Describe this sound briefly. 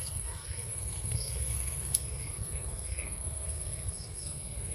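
Outdoor ambience: a steady high-pitched insect trill over a low rumble.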